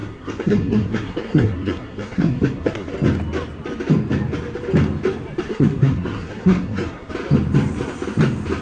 Chesterfield, Queens Park
Drumming during Garden of Light event in Queens Park in Chesterfield